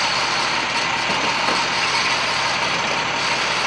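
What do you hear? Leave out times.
Steady mechanical running noise with a few faint clicks.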